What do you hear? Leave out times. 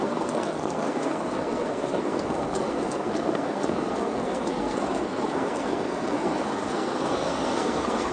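Steady rain falling on a wet street, with scattered sharper ticks of drops.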